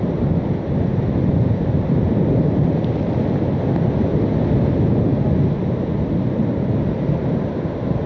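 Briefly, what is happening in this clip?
Hurricane-force wind blowing hard and steadily, buffeting the microphone with a deep rushing noise that eases and builds again.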